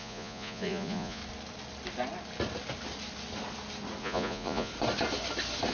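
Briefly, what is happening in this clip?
Food stir-frying in a wok: a steady sizzle with the metal ladle and spatula repeatedly scraping and knocking against the pan.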